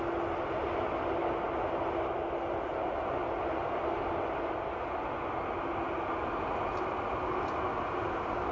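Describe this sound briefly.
Jet engines of a Boeing 747-400 freighter running at taxi power: a steady rush with a steady whine running through it.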